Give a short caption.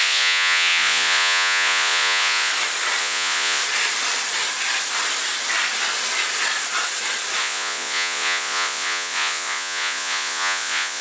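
Peppercorn A1 steam locomotive 60163 Tornado moving slowly with its cylinder drain cocks open: a loud steady hiss of escaping steam over rhythmic exhaust beats.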